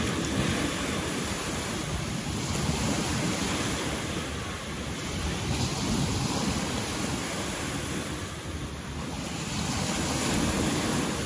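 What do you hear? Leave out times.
Small waves breaking and washing up a sandy beach.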